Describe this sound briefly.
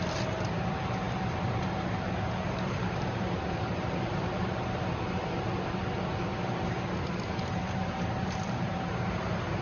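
A low hum with a couple of sharp clicks.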